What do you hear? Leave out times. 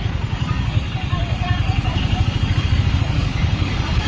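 Busy roadside ambience: a steady low rumble of road traffic under crowd voices, with a few short vehicle horn toots.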